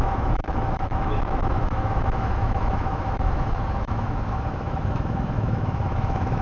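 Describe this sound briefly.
Royal Enfield Himalayan single-cylinder motorcycle riding along, engine running with a steady whine over a heavy low rumble of wind on the rider's microphone.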